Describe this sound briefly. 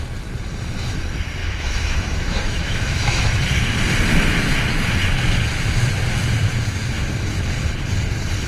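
Wind buffeting the camera microphone as a snowboard slides and scrapes over packed snow, the hiss of the board swelling and fading with the turns.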